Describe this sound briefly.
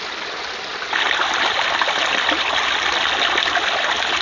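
Small, rocky woodland brook running and trickling over stones.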